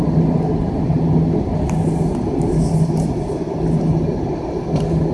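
Airliner cabin noise in flight: a steady low engine and airflow drone, with a hum in it that swells and fades about once a second. A few faint clicks sound about one and a half seconds in and near the end.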